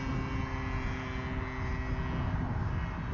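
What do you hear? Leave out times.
MVVS 26cc single-cylinder two-stroke petrol engine of a radio-control P-47D Thunderbolt model plane running in flight. Its pitch rises and falls several times as the plane flies around.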